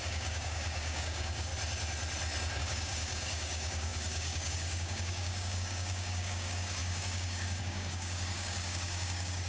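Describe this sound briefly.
Diesel freight train passing close, a loud rush of wheel and rail noise.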